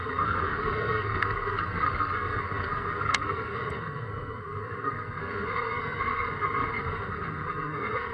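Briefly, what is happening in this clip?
Electric motor and gearbox of a scale RC crawler, heard from a camera mounted on the truck, whining and rising and falling in pitch with the throttle as it crawls over rough ground, with scattered knocks and scrapes.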